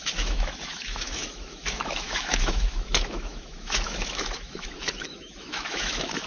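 Rubber-booted footsteps wading through shallow water and mud, each step a splashing slosh, at an uneven pace of about one or two steps a second.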